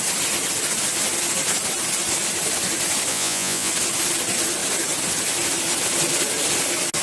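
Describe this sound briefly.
Corn mill machinery running.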